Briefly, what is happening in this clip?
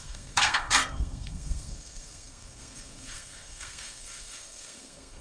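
Butter sizzling as a block of it is rubbed across the hot steel top of a Blackstone flat-top griddle, melting and foaming.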